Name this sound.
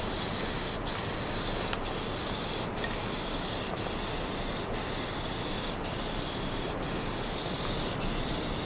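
spray can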